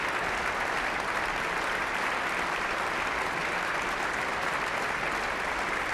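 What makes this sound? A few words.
applause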